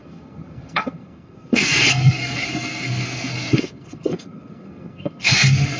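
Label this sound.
cordless drill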